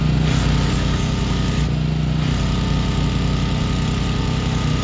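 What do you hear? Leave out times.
Small gasoline engine of a pressure washer catching on a pull of the recoil starter and running steadily at a constant speed.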